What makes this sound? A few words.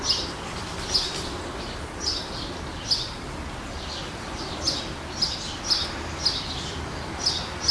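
birds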